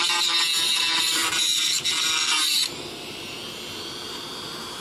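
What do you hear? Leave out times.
Handheld rotary tool with a small sanding disc sanding plywood inside a fibreglass glider fuselage.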